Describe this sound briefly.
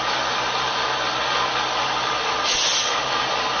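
Homemade bandsaw blade sharpener running.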